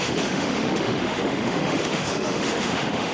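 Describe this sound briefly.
Freight train's container flatcars and tank wagons rolling past at speed: a steady rumble of wheels on rail, clicking over rail joints and points.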